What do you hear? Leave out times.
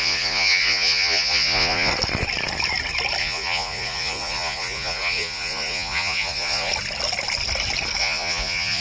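Small garden waterfall trickling steadily into a goldfish pond.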